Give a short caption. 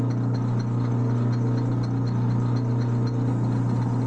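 Atlas 12-inch metal lathe running with a steady motor hum while a 3/4-inch twist drill cuts into a grade 8 steel bolt in the chuck.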